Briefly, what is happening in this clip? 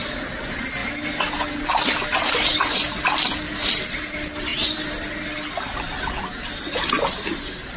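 Insects chirring in a steady, high, pulsing drone.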